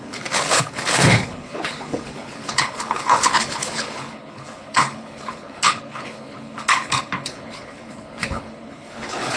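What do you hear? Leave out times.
Metal hand tools clinking and tapping: a wrench and screwdriver working at the steel mounting flange of an electric water heater's heating element, with scattered sharp clicks and short metallic rings.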